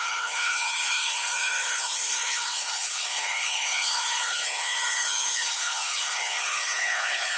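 Electric hand planer running under load, shaving rough, unplaned boards: a steady high motor whine over the hiss of the cutter. The whine sags slightly in pitch about halfway through and drifts lower near the end as the blades bite.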